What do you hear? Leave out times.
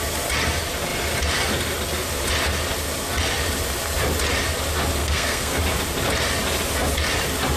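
Small tank steam locomotive running under steam, its exhaust chuffing in a steady rhythm with a hiss of steam, over a continuous low rumble and clatter of the wheels on the track.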